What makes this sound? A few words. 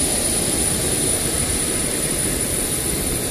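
jet engine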